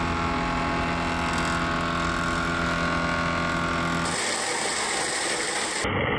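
Wood planer machine running, a steady motor and cutter-block hum. About four seconds in the sound cuts to other woodworking machinery running.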